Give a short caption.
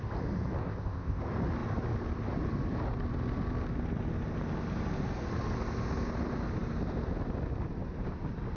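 Sodi go-kart's engine heard from the driver's seat at racing speed, its pitch dropping and climbing again as the throttle comes off and back on through the corners, over a dense low rumble.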